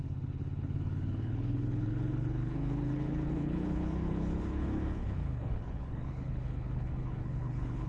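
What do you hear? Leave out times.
Royal Enfield Interceptor 650's parallel-twin engine, breathing through an aftermarket 2-into-1 exhaust, running under way on the road.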